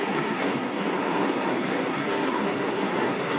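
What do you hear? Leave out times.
A long rake of loaded timber freight wagons rolling past close by: a steady rumble and clatter of wheels on the rails.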